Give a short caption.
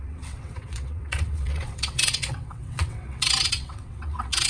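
Socket ratchet wrench clicking in short bursts as it is swung back and forth, tightening the cylinder head nuts on a 250 cc ATV engine.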